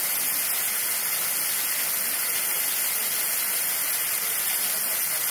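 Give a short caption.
Waterfall pouring onto rocks and into a pool, heard from close beside the falling water: a steady, even rush of splashing water.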